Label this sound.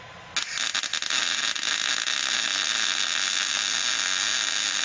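MIG welder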